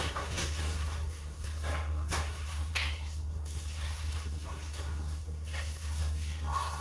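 Hands scrubbing shampoo lather into a wet Rottweiler puppy's coat: repeated wet rubbing strokes over a steady low hum. Near the end the puppy gives a short whine.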